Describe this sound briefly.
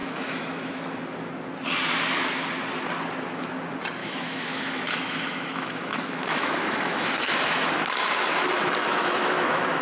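Hockey skate blades carving and scraping on ice in several long hisses that swell and fade, with a few sharp clacks of stick and puck, over a faint steady low hum.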